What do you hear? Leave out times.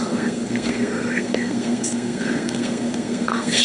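Soft whispering.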